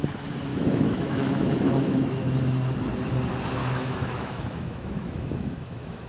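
Pilatus PC-9 turboprops, several aircraft at once, running at high power on the runway with a steady propeller drone. The drone swells louder about half a second in, then eases off slightly.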